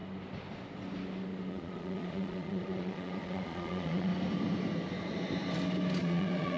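An Avanti West Coast Class 805 bi-mode train runs into the platform and past, growing steadily louder. It makes a steady low hum with several whining tones over it. Two short sharp high sounds come about five and a half seconds in.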